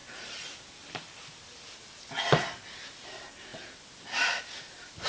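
A person breathing hard from exertion during a dumbbell man maker, with about four sharp exhales. A few short knocks come from the dumbbells.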